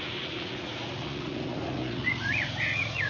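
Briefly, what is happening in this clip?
Outdoor ambience: a steady low engine drone.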